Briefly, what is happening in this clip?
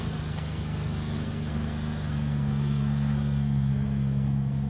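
Jet ski engine running steadily at low speed.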